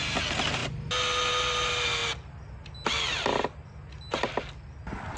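Power drill driving a screw into the wood to fasten the carved arm, its motor whining steadily in two long runs with a brief pause between, then a short burst near the middle and a few sharp clicks.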